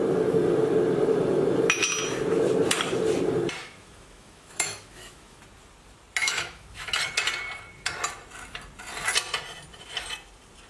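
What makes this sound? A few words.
hammer, belt sander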